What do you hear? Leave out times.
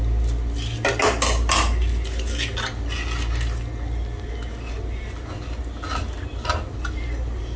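Kitchen scissors snipping cooking string on a roast chicken roll, with sharp metallic clicks and clinks.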